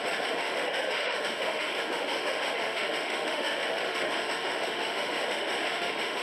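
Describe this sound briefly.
Recorded sound of a train running.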